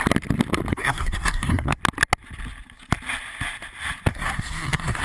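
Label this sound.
camera handling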